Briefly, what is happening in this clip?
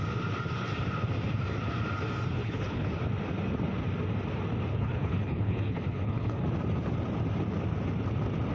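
Passenger train running along the track, heard from beside a coach's open window or door.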